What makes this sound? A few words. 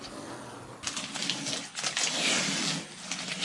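masking tape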